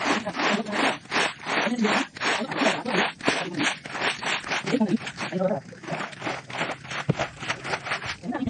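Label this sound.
squeegee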